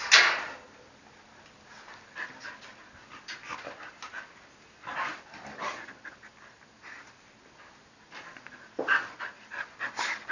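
Several young dogs panting in short, irregular breathy bursts, with a louder sharp burst about half a second in and a busier run of panting near the end.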